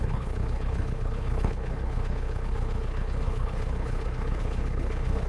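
Mahindra jeep engine idling steadily, a constant low rumble with an even hum.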